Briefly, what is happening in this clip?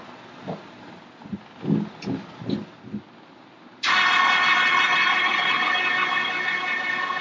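Electric chain hoist motor whining in two runs.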